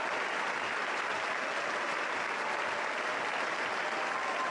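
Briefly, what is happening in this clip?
Sustained applause from a large crowd.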